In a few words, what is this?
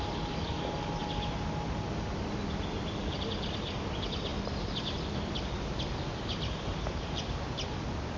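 bird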